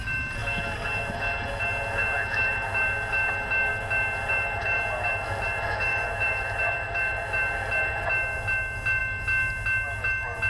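CSX freight train approaching out of sight: a steady low locomotive rumble, with long steady high tones that cut off near the end.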